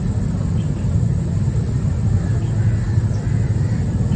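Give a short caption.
Steady low outdoor rumble, with a few faint, short high sounds over it.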